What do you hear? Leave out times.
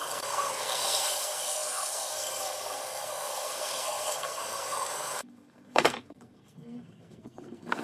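Band saw running and cutting through a wooden board.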